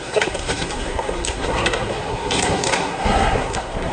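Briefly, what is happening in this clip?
Sea water washing against the rocks and wind on the microphone.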